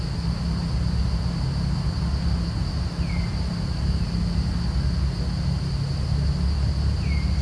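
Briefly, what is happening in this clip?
Forest ambience: a steady high insect drone over a low rumble.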